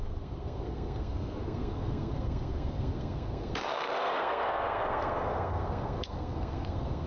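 A single 9mm pistol shot from a Glock 19 about three and a half seconds in, its report echoing and fading over about two seconds, then a fainter sharp crack a couple of seconds later. Wind rumbles on the microphone throughout.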